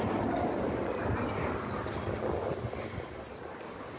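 Street traffic noise, a passing vehicle slowly fading away.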